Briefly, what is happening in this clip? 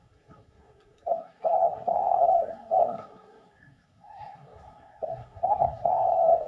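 A dove cooing.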